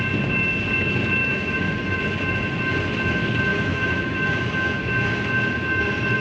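Double-stack intermodal train's container well cars rolling past with a steady rumble and clatter of wheels on rail. Several steady high-pitched ringing tones hold over it without a break.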